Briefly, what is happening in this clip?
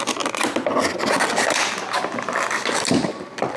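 Close handling noise of fingers working at a small plastic figure and the string tying it into its packaging: a run of small clicks, scratches and rustles.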